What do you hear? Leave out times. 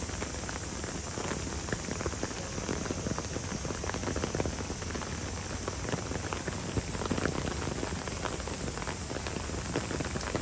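Steady rain falling, a continuous hiss thick with the small ticks of individual drops.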